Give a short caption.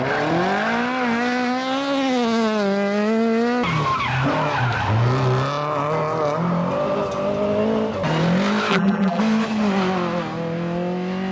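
Rally car engines revving hard as the cars pass one after another on a loose gravel stage, the pitch climbing and dropping again and again with throttle lifts and gear changes, over the noise of tyres sliding on gravel. The sound changes abruptly several times as one car gives way to the next.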